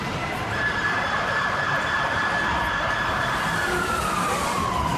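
Emergency vehicle siren holding one high note for about three seconds, then sliding steadily down in pitch, over constant city street noise.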